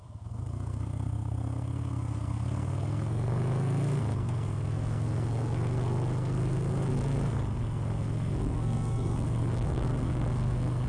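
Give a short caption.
Motorcycle engine accelerating.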